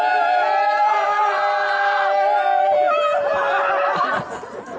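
Several people's voices held in long drawn-out yells, overlapping at different pitches. They die away about three and a half seconds in, leaving a quieter jumble of noise.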